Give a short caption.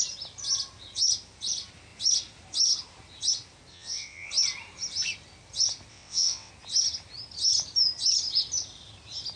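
House sparrows chirping.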